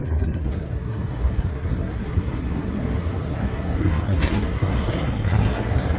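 Floodwater rushing through a street in a steady low rumble, with two brief clicks.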